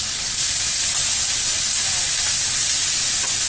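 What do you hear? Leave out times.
Sliced onions and meat sizzling in a hot iron wok while a wooden spatula stirs and scrapes, with frequent short knocks of the spatula against the pan.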